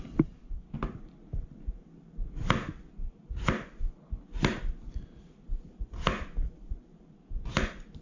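Kitchen knife cutting small red potatoes into chunks on a bamboo cutting board: about seven sharp knocks of the blade meeting the board, roughly one a second, with soft handling noise between.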